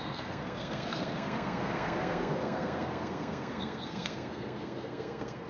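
A passing vehicle's noise swells and fades over a few seconds, loudest about halfway through. A thin, high bird call sounds near the start and again about three and a half seconds in.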